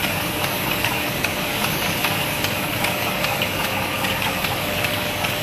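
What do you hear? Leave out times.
DBZS label finishing machine with silkscreen and hot foil units running: a steady mechanical whir of rollers and drives with a faint constant tone.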